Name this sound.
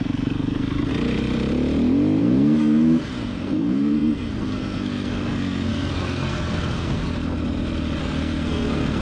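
dirt bike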